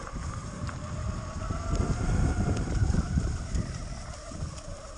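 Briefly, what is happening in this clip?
Electric mountainboard on the move: the whine of its twin 6384 brushless motors and belt drive rising and falling in pitch with speed, over the rumble of pneumatic tyres and wind buffeting the microphone.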